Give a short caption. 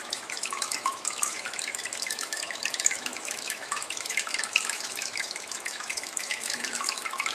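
A thin stream of water pattering and dripping into a shallow ceramic basin of water, a steady run of small irregular splashes.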